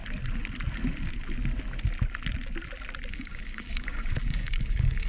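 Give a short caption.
Muffled underwater sound picked up by a camera below the surface: a steady low rumble of moving water with a fine crackle.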